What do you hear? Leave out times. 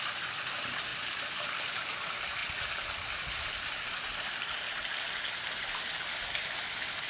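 Small garden-pond waterfall splashing steadily over rocks into the pond, a constant running-water sound.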